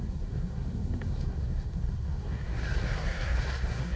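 Axial Capra RC rock crawler with a sensored brushless motor, climbing slickrock: a low rumble with the drivetrain whirring, a small click about a second in, and the whir growing louder in the last second or so.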